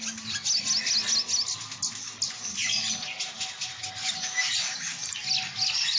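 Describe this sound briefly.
Male sunbird (sogok ontong) singing.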